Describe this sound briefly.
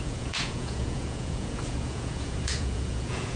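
Four short, sharp clicks, unevenly spaced, over a low steady hum.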